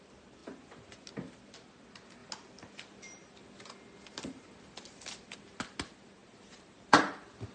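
Trading cards being handled: scattered light clicks and taps, with one louder knock about six and a half seconds in.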